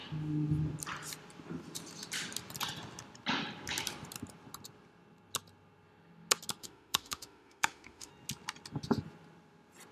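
Typing on a computer keyboard: keys clicked in irregular bursts, busiest in the middle and thinning out near the end, as terminal commands are entered.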